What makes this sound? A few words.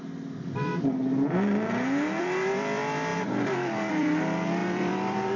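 car engine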